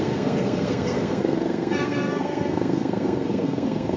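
Motorcycle engines running as bikes ride past. A vehicle horn gives one short toot about two seconds in.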